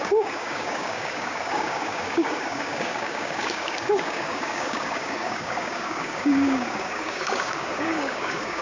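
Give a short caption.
A shallow rocky stream running steadily.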